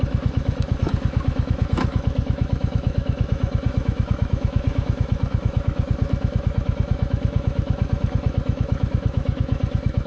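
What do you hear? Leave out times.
Royal Enfield Classic 350 Reborn's single-cylinder engine running at low, steady revs with an even beat, as the bike is ridden slowly over a rough dirt track.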